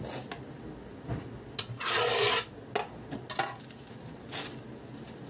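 Handling noise from hands at work: a few short, scattered knocks and clicks, and a longer noise lasting over half a second about two seconds in, over a steady low hum.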